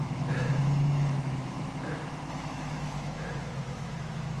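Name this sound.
SUV engine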